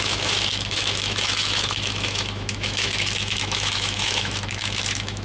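Small clear plastic bag from the case's screw and standoff kit crinkling and crackling irregularly as it is handled and opened.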